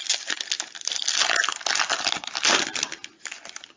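Foil wrapper of a 2021 Bowman Chrome HTA card pack crinkling and crackling as hands work it open, thinning out to a few light crackles near the end.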